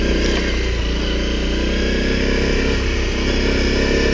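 Honda CRF250L's single-cylinder engine running steadily while the bike is ridden at an even pace.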